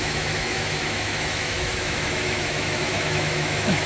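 A steady low mechanical hum at an even level, with a brief faint sound near the end.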